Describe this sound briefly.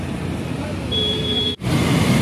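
Street traffic with scooters and motorcycles running past, a steady low engine rumble.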